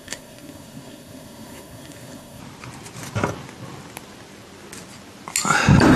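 Small parts being handled on a work surface: a few faint clicks, a light knock partway through, then a short, loud clatter of several sharp knocks near the end.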